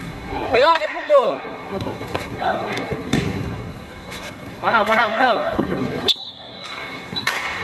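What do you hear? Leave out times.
Indoor five-a-side football play: players shouting.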